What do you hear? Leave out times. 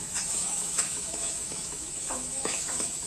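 A masala frying in oil in a steel kadai, with a steady sizzling hiss. A metal spatula stirs and scrapes against the pan, making scattered clicks and knocks.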